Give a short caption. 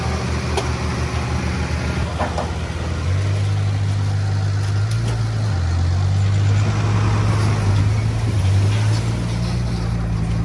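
Komatsu D20P crawler dozer's diesel engine working under load, its note stepping up and down in pitch.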